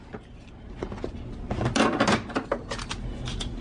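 Crinkling and clicking as stitched fabric and stabilizer are pulled free of a plastic embroidery hoop, with a burst of handling noise about two seconds in and a few lighter clicks after.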